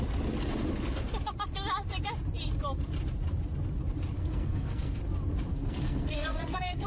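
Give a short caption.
Steady low rumble of a car driving over a gravel road, heard from inside the cabin.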